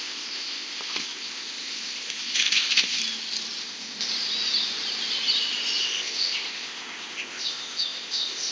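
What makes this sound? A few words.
birds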